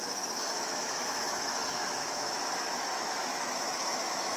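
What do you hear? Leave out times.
Distant jet noise from a climbing Embraer ERJ-175 airliner's twin turbofans.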